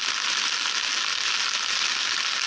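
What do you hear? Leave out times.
Swollen creek in flood, brown water rushing fast past the banks and under a bridge, giving a steady, dense hiss.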